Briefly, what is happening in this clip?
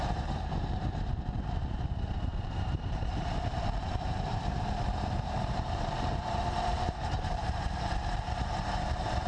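Motorcycle engine running at road speed, heard through a low-mounted action camera, its pitch rising and falling with the throttle under steady wind rush and road noise.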